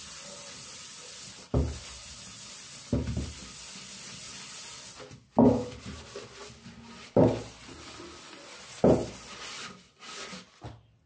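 Sponge scouring an aluminium pan with homemade soap: a steady rubbing, with about five sharper, louder strokes, the strongest in the second half.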